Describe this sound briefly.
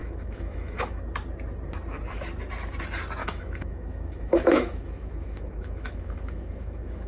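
Hands working the cardboard and plastic packaging of a Samsung Galaxy S10 Plus box: the seal stickers are slit or peeled, the lid slides off and a clear plastic case and paper inserts are handled. This gives scattered sharp clicks and taps.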